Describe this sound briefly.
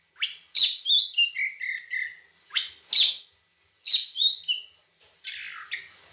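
Oriental magpie-robin (kacer) singing in full voice.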